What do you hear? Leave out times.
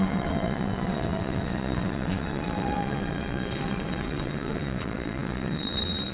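Bombardier Guided Light Transit guided electric bus rolling past close by and slowing to a stop, its electric drive whining in several tones that slide downward over a steady low rumble.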